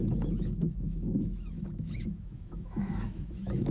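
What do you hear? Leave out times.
Wind rumbling on the microphone and water moving around a sit-on kayak, with scattered clicks and knocks from cranking a reel while fighting a fish on a bent rod.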